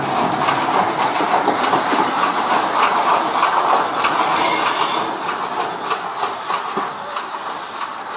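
Small steam tank engine running past with a rapid, regular beat and some steam hiss, growing quieter over the second half as it moves away.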